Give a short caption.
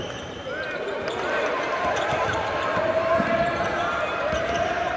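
Live game sound on a basketball court: a basketball dribbled on the hardwood floor and sneakers squeaking, under crowd noise from the stands.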